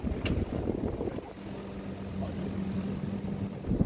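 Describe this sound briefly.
Wind buffeting the microphone over the small side-cover bolts of an e-bike hub motor being unscrewed.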